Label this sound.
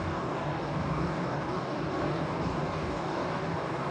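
aircraft engine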